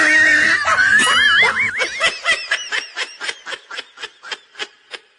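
High-pitched laughter: a squealing, wavering laugh at first, then a run of short quick laughs, about five a second, getting fainter.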